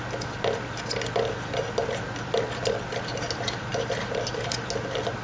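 Small nut being turned by hand onto the shaft of a vacuum cleaner motor, above its metal impeller, giving soft, irregular clicks and ticks about one or two a second.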